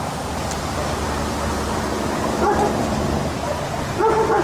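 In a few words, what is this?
dog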